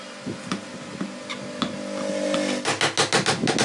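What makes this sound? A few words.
hammer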